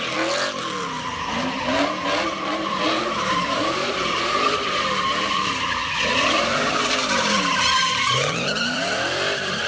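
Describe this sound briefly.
Car doing a burnout: the engine revs rise and fall over and over.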